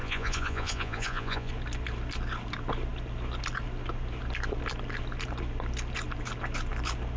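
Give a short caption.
Rabbit crunching and chewing apple slices.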